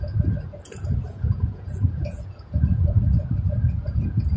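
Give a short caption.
A sheet of A4 paper being folded and creased by hand: uneven rustling and crinkling with scattered crackles, and dull rubbing as the folds are pressed flat against the table.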